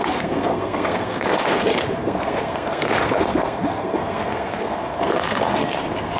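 Small waves lapping and splashing against the water's edge in calm sea, a short wash every second or two.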